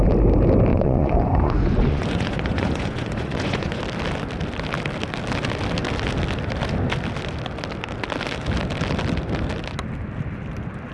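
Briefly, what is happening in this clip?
Winter storm noise in several cut pieces.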